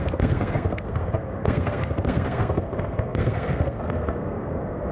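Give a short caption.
Blackboxx Vogelschreck salute battery, a 16-shot cake of 15 mm titanium salutes, firing.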